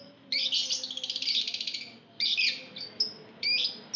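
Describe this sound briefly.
A flock of Fischer's lovebirds calling.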